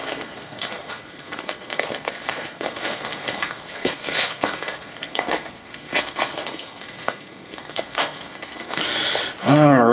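Stiff plastic display panel and small plastic snap connectors being handled: scattered crinkles and light plastic clicks, with a few sharper clicks.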